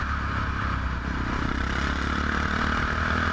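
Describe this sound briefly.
Yamaha XT660X single-cylinder engine with Leo Vince aftermarket exhausts, running steadily at road speed.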